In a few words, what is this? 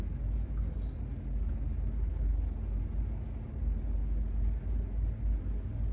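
background rumble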